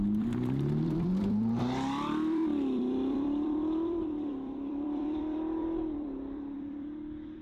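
Ferrari SF90's twin-turbo V8 through a Novitec stainless sport exhaust, accelerating hard away: the pitch climbs, drops with an upshift a little under two and a half seconds in, then climbs and drops again through three more upshifts. It grows fainter as the car pulls away.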